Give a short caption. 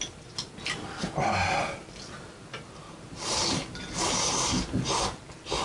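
A person slurping and eating ramen noodles.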